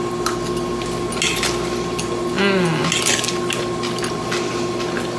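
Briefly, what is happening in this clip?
A fork clicking and scraping now and then against a bowl of dressed salad as it is eaten, over a steady low hum.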